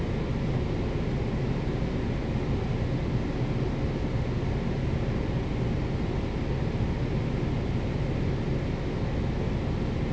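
Steady road traffic noise: several cars' engines and tyres passing, with a low engine hum underneath and no single vehicle standing out.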